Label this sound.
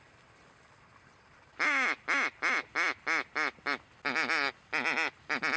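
duck call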